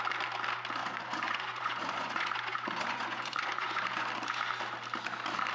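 A chimpanzee making noise with its mouth pressed to the opening of a plastic bottle: a continuous rushing sound full of small crackles, with a steady low hum underneath.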